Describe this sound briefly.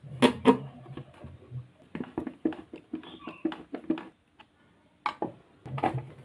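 Wooden boards and strips handled and knocked together on a workbench: a run of clicks and knocks.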